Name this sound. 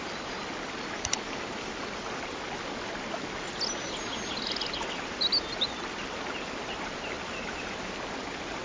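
birds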